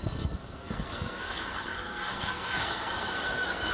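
Airbus A330-300 airliner's twin jet engines on final approach, growing louder as it passes low, with a steady high whine over the engine noise.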